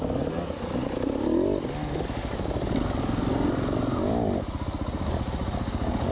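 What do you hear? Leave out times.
Husqvarna enduro dirt bike engine heard from the bike itself, pulling on and off the throttle over rough ground, with long stretches of steady pull.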